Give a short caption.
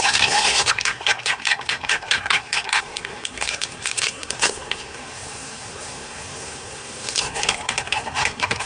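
Ingredients being stirred in a bowl for bread dough: two spells of quick, irregular clicking and scraping.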